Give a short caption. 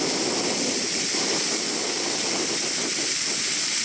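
Homemade sugar rocket motor burning on a thrust-test stand: a steady, loud hiss that makes a long but weak burn.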